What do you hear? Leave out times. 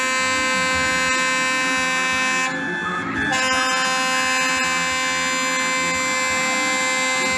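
Truck air horns sounding continuously as trucks pass, several held tones together.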